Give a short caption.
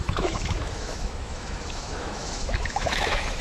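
Running stream water with scattered light splashes, clicks and knocks while a hooked fish is fought and reeled in on light tackle, over a steady low rumble.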